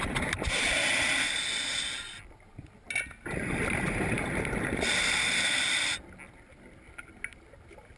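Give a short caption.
A scuba diver breathing through a regulator underwater.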